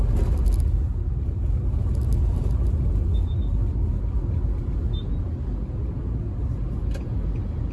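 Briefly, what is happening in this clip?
Steady low road rumble and tyre noise of a moving car, heard from inside.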